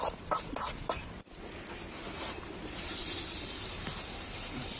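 A metal spatula clinks sharply against the side of a large steel cooking pot four times in quick succession as rice biryani is stirred. A steady hiss follows for a couple of seconds.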